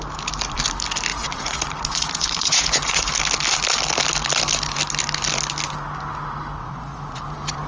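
Foil wrapper of a trading card pack being torn open and crinkled by hand, loudest about halfway through and stopping about two-thirds of the way in, with a few light clicks near the end.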